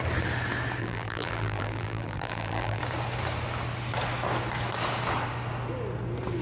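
Ice hockey skates scraping and carving on rink ice, with several sharp clacks of sticks hitting the puck and ice, spaced about a second apart.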